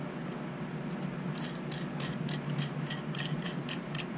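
Light, quick clicking, about five clicks a second, starting about a second in, from the screws, washers and mount hardware being worked by hand, over a steady low hum.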